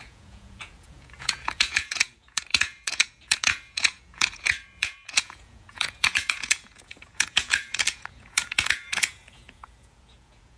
Sound effects > Human sounds and actions
For a time when you need to keep paper together.
homework, office, stapler, supplies, work